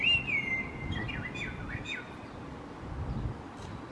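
A songbird singing one short phrase in the first two seconds: a clear whistled note that rises and falls, followed by a few quick down-slurred notes, over a low steady background rumble.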